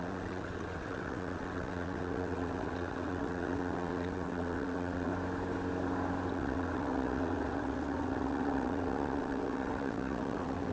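A steady engine-like drone of several held low tones over a rushing hiss, slowly growing louder.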